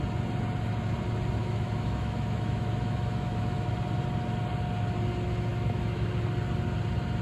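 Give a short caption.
Boom truck crane's engine running steadily to power the crane's hydraulics as the GIUFFRE telescopic boom extends and lowers, with a steady hydraulic whine over the engine's drone that breaks off briefly now and then.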